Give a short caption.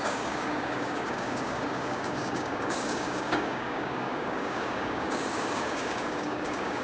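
Heavy-duty face lathe running as it turns a large rotor shaft: an even mechanical running noise with a steady hum, broken by occasional sharp clicks.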